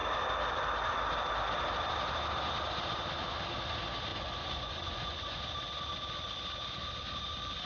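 Dark ambient drone: a steady, rumbling wash of noise with held high tones above it, easing slightly in level after about three seconds.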